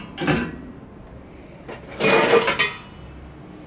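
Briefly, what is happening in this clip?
Plates being set into a dishwasher's lower wire rack, clinking and knocking against the rack and each other in a series of short clatters.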